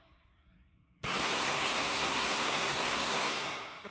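MP5 submachine gun firing one continuous full-auto burst about two and a half seconds long, starting just over a second in.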